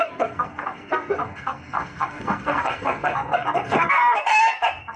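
Chickens clucking in quick, overlapping calls, several a second. A louder, drawn-out pitched call comes about four seconds in.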